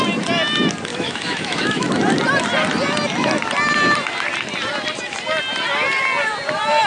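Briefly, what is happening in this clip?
Many teenage girls' and spectators' voices calling and shouting at once across a soccer field, overlapping so that no words come through.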